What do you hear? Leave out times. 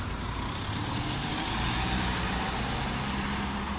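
Car engine running close by, its pitch shifting slowly, over steady road noise.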